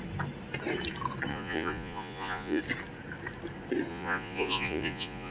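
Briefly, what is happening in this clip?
Close-up chewing of two people eating rice and egg curry by hand, with irregular sharp mouth clicks and smacks.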